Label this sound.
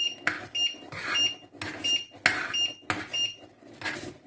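spoon stirring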